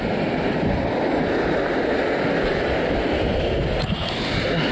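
Ocean surf breaking and churning against rocks close below, a steady wash of noise, with one sharp click about four seconds in.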